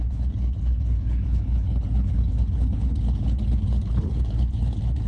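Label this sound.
engine exhaust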